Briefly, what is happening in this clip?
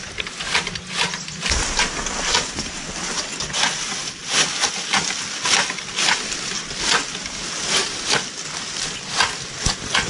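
Tea-harvesting shears snipping through tea bushes.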